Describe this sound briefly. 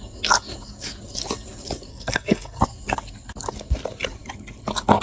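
A dog biting and chewing crusty bread, with irregular sharp crunches of the crust.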